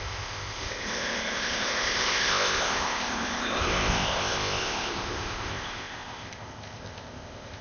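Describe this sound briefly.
A panel van driving slowly past at close range.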